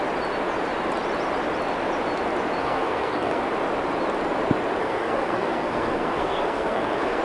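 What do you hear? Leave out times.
Outdoor mountain ambience.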